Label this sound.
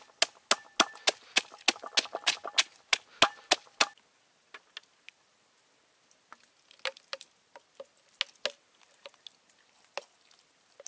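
knife chopping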